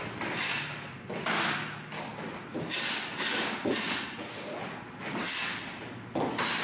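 A quick, sharp, hissing snap with each punch and kick of a taekwondo form, about eight in all at uneven intervals, each trailing off briefly in the hall's echo.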